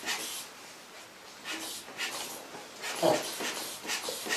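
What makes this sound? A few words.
blood pressure cuff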